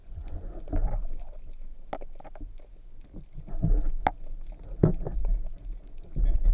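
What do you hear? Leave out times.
Water noise picked up through a GoPro's underwater housing mounted on a speargun.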